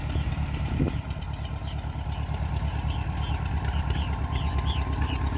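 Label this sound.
tractor engine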